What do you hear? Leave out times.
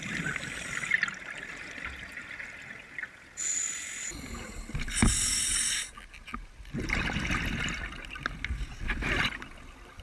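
Scuba regulator breathing underwater.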